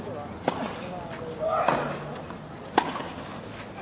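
Tennis rally: a ball struck by rackets three times, sharp hits about a second apart. A voice is heard with the second hit.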